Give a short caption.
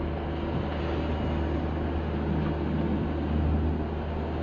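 Bobcat E26 mini excavator's diesel engine running steadily under hydraulic work as it digs with its bucket.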